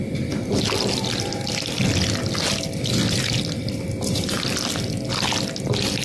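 Silicone spatula stirring and tossing saucy macaroni in a nonstick wok: faint, wet scraping strokes, roughly one a second.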